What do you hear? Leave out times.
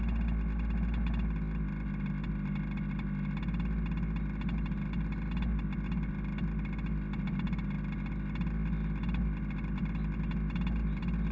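Two-stroke petrol engine of an HPI Baja 5SC 1/5-scale RC truck, heard close from a camera mounted on the truck, idling steadily.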